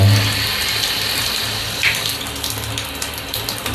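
Water running from a small adjustable swivel sprayer head fitted to a tap: a steady hiss of spray, with a brief low-pitched sound at the very start and a small click about two seconds in.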